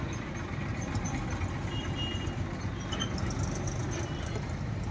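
Steady low rumble of road traffic and running vehicle engines.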